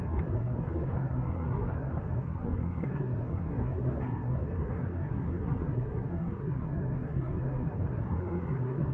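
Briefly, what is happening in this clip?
Steady low engine rumble from the berthing container ship and its tug.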